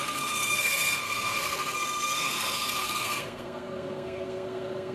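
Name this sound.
wood sanding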